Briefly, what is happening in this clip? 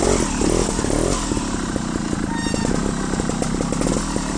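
Scorpa trials motorcycle engine on a slow technical ride, revved up and dropped back in repeated short throttle blips.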